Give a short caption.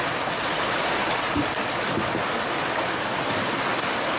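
Steady rush of river water pouring through a small rapid.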